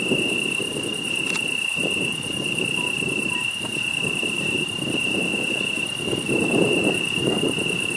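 A cricket trilling steadily on one high note, with brief dips, over low background noise that swells and fades.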